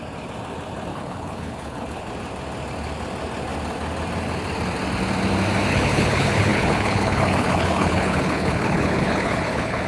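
A motor vehicle on the street, its engine and tyres growing louder to a peak about two-thirds of the way through, then fading as it passes. A short sharp knock just before the end.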